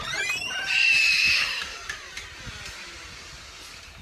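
A door squealing as it is pushed open: a rising squeak, then a louder held high squeal about a second in, with footsteps and phone handling behind it.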